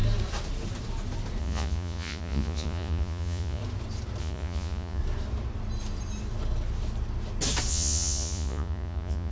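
Interior of an Iveco Urbanway 12 GNV natural-gas city bus: steady low engine and road rumble with light rattles and clicks. A short hiss comes about seven and a half seconds in, and a brief beep sounds near the end.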